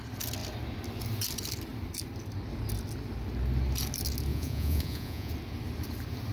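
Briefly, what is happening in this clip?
A tuxedo kitten purring as it is stroked.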